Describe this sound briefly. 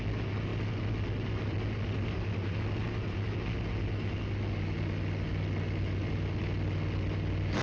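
NHRA nitro funny car's supercharged V8 running at a steady idle, heard from inside the cockpit and so loud that the recording is overloaded.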